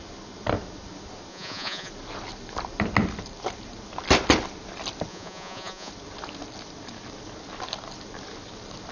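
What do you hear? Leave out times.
Hands kneading a sticky spelt-flour dough in a mixing bowl: irregular soft squelches and knocks.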